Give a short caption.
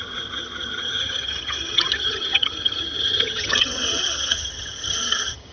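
Underwater sound picked up by a Water Wolf fishing camera being pulled through the water on the line: a steady wavering hum with water noise, and a few sharp knocks against the housing.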